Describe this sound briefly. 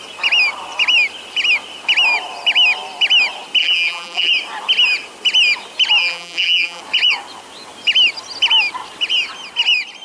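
Eurasian oystercatcher piping.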